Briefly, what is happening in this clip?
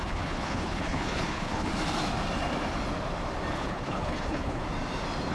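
Freight train cars rolling past at steady speed, a continuous rumble with repeated clacks of the wheels over rail joints.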